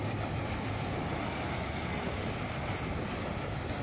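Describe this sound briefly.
Hira self-propelled combine harvester running under load while harvesting wheat: its diesel engine and threshing machinery make a loud, steady drone that eases off slightly as the machine moves away.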